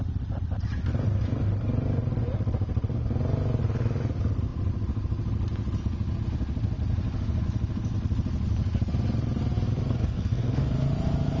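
ATV engines running loudly, a steady low drone with the pitch wavering a little and rising slightly near the end.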